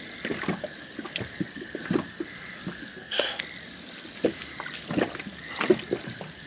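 Spinning reel being cranked to wind in a fish on the line, with irregular soft clicks and knocks.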